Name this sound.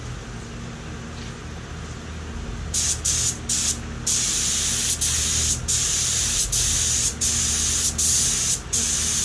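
spray gun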